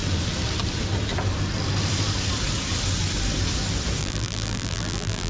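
Paneer cubes and tikka masala sizzling on a hot iron tawa as they are spread and stirred with a spatula; the sizzle grows louder and brighter about one and a half seconds in, over a steady low hum.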